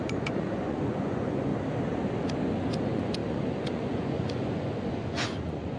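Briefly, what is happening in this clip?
A found lighter being flicked over and over with sharp metallic clicks.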